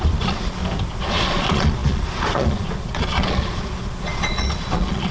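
Rawhide lacing of a 16-inch frame drum rubbing and creaking as it is pulled tight and wrapped at the centre of the lacing. It comes as a string of irregular scrapes, with the strongest near the end.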